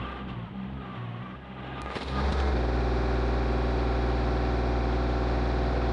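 Compact loader tractor's engine running, fairly quiet at first, then growing louder about two and a half seconds in and holding a steady, even running sound as the tractor works the backfill with its front bucket.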